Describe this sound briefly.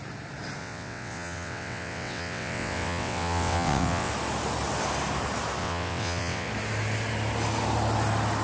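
Road traffic: cars passing on the road, their tyre and engine noise swelling and fading.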